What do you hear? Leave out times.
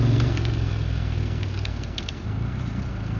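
Large adventure motorcycles, a KTM 1290 Super Adventure and a BMW R 1250 GS, climbing a loose gravel washout, the engine note rising and falling under throttle while the tyres crunch over the stones.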